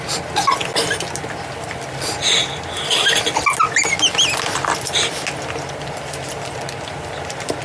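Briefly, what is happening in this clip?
Baby monkeys giving short, high squeaks and chirps.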